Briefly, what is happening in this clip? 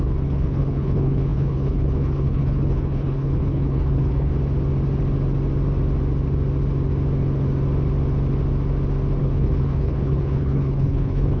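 Helicopter in flight: a loud, steady engine and rotor drone with a strong low hum that does not change.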